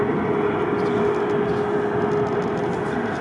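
Jet noise from the Airbus A380-842's four Rolls-Royce Trent 900 turbofans as the airliner flies low toward the listener: a steady rumble with one held humming tone over it.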